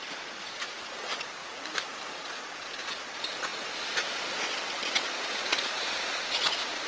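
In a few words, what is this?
sea waves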